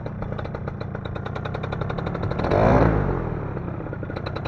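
Paramotor trike engine running with a steady, rapid firing pulse. About three seconds in, a louder engine surge swells and fades.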